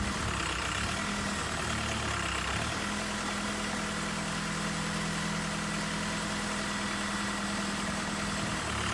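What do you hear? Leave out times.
Tractor-loader-backhoe engine running steadily while the boom and bucket dig a hole.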